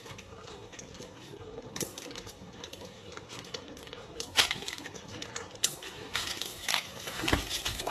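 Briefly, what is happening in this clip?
Plastic zipper bag crinkling and rustling as gloved hands press and flatten ground meat inside it.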